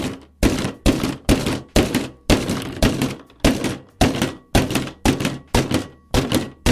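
A table knife stabbed down again and again at a squeeze bottle of chocolate ice-cream topping lying on a table, a fast run of loud thuds about two to three a second. The topping has set hard in the bottle and is being broken up.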